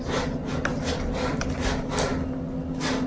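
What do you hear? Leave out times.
Kittens' claws scratching and rustling in quick, irregular short strokes, over a steady low hum.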